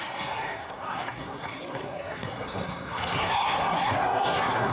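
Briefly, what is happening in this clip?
Basketball game sound in a large hall: a ball bouncing on the court, sneakers squeaking and many overlapping voices from players and spectators.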